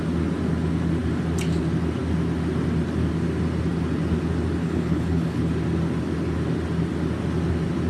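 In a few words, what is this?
background hum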